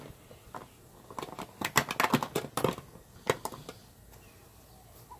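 Metal pipe tobacco tins knocking and clicking against each other as they are rummaged through in a storage box, with a quick run of clatters in the middle.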